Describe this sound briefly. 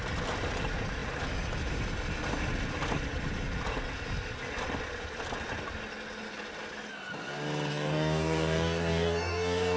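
Puch Maxi 50cc two-stroke moped running along a rough gravel track, its engine buried in rattle and wind noise.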